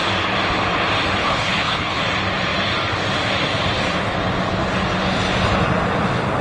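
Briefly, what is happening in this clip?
Jet engines of an Embraer E195 airliner running loud and steady as it rolls along the runway close by, a whine over a heavy rush of engine noise.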